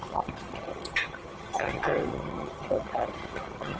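Scattered small rustles, taps and knocks of people stirring and shifting in their seats in a room, with a louder scrape about two seconds in.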